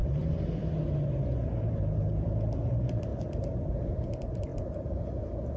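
Low rumble of a distant engine with a steady low hum that drops a little in pitch about one and a half seconds in.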